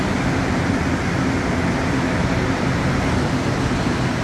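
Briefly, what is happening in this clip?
MR-73 rubber-tyred metro train moving through the station.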